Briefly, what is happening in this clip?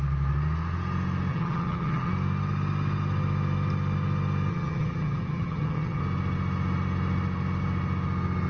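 John Deere 8000T-series rubber-tracked tractor's diesel engine running steadily under load while pulling a Mara land-levelling scraper.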